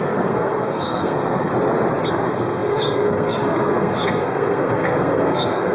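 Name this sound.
bird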